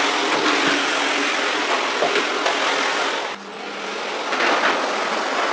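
Bagless canister vacuum cleaner running steadily as its floor nozzle is worked over the floor, with a few sharp knocks. The sound dips briefly a little past halfway, then carries on.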